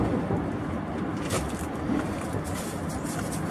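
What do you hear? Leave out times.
Footsteps scuffing on rock, grit and dry leaves, with clothing rustling: a string of irregular clicks and scrapes.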